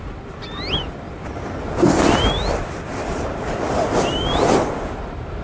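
Short, high-pitched rising squeaky calls, three of them about a second and a half to two seconds apart, over bouts of rustling and crunching.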